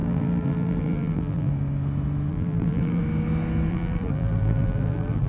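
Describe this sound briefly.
Yamaha MT-09 SP's inline three-cylinder engine under way, with wind noise.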